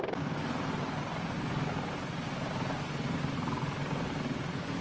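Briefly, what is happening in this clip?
CH-53E Super Stallion heavy-lift helicopter running steadily: the rotor and turbine engines make a continuous loud rumble and hiss.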